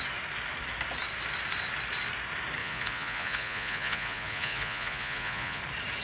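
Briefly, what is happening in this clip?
Model container train running past on the layout's track with a steady rolling hiss.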